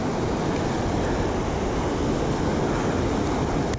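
The Jacks River rushing loudly over rapids, swollen after a flash flood: a steady, unbroken roar of white water.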